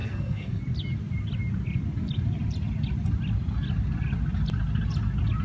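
Small birds chirping in short repeated calls, several a second, over a steady low rumble, with one sharp click about four and a half seconds in.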